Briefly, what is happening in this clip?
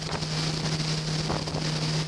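Tow boat's engine running steadily under way, a low drone over the hiss of the wake and wind on the microphone.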